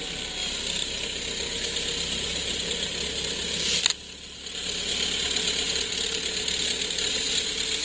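A boat's engine running steadily under way, with the rush of water along the hull. A single sharp knock comes about four seconds in, and the sound dips briefly after it.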